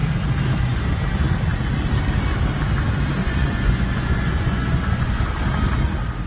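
Inside the cabin of a turbocharged 4G63 Mitsubishi Lancer Evolution VIII cruising on the highway: a steady low drone of engine, tyre and wind noise. It cuts off abruptly at the very end.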